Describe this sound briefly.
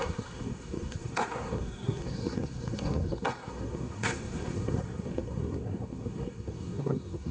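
Axe chopping into a standing log from a springboard.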